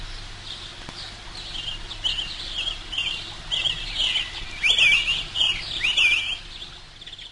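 Small birds chirping, a run of quick high chirps that gets louder past the middle, then fades out to silence near the end.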